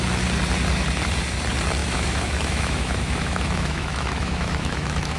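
A steady, low engine drone under an even hiss of falling rain.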